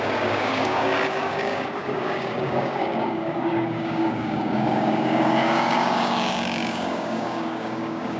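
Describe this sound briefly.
Pack of Supertruck race trucks' engines running at racing speed around the oval.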